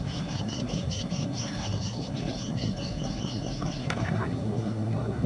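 A bird repeating a quick high chirp about four times a second, stopping about four seconds in, over a low steady outdoor rumble.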